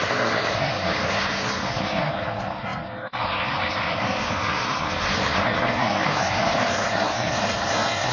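Jet airliner engines roaring steadily as the plane passes low on approach. The sound drops out for an instant about three seconds in, where the recording is cut, and the roar then picks up again.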